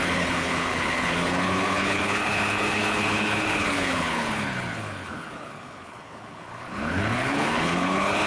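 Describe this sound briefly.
A 2003 Mazda RX-8's twin-rotor Wankel rotary engine being revved.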